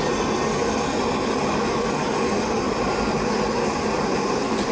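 Jeweller's soldering torch burning steadily as silver rings are joined onto the silver boat's sail.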